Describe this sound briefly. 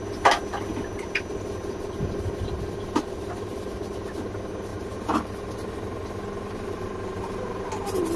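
Handling at a kitchen counter: a few scattered knocks and clinks of kitchen things being moved, over a faint steady hum.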